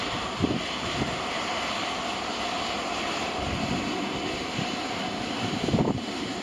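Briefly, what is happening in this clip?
Jet engines of an Air Malta Airbus A320-family airliner at takeoff power through the roll and climb-out.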